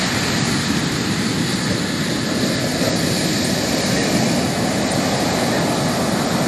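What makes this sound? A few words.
ocean surf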